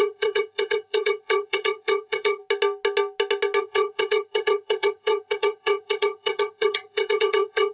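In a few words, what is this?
percussion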